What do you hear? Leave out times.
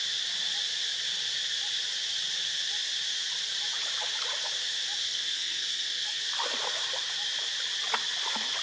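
Steady high-pitched drone of an insect chorus, with a few faint splashes of water now and then.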